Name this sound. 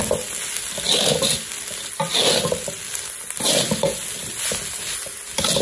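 wok stir-frying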